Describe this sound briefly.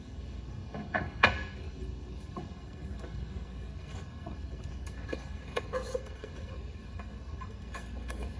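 Metal knocks and clunks as a Warn VR EVO 10-S winch is set down onto its steel winch plate and shifted into place.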